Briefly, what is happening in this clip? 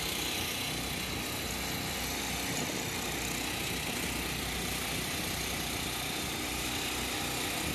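Small portable generator engines running steadily.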